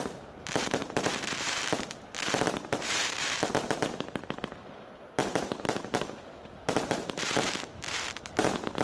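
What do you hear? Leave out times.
A 100-shot, 0.8-inch consumer firework cake firing its shots in quick succession: sharp launch pops and bursts run together with the crackle of glittering stars, in bunches with short gaps between them.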